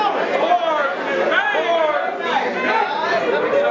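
Several men talking over one another, loud and overlapping, with no one voice clear.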